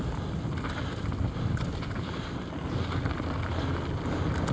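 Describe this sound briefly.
Wind rushing over a helmet camera's microphone, over the rumble of a mountain bike's tyres rolling on dirt and gravel at speed. Scattered sharp clicks run through it.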